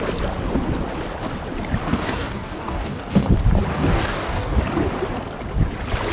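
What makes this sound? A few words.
kayak paddle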